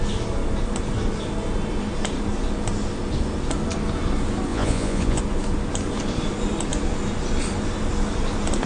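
Computer mouse and keyboard clicks, about a dozen at irregular intervals, over a steady low hum.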